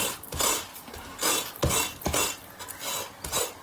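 Chinese cleaver blade scraping excess fat off boiled pig skin on a wooden cutting board, in repeated strokes about two a second, several of them starting with a knock of the blade on the board.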